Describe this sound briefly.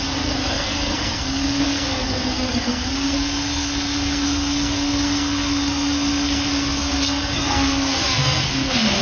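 A motor hums steadily at one held pitch.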